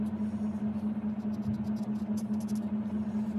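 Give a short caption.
A steady low hum.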